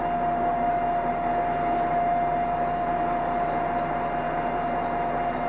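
Ikarus 260 city bus's diesel engine idling, heard from inside the cabin as a steady low running hum with a constant high whine on top.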